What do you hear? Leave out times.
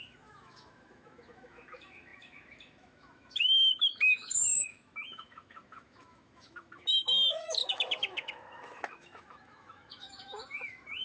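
A caged punglor (orange-headed thrush) singing in full voice.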